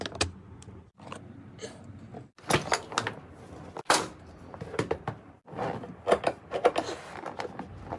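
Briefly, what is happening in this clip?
Irregular clicks, scrapes and light knocks of a hand screwdriver turning screws out of the plastic underside of a swivel chair seat, and of the seat cushion being handled.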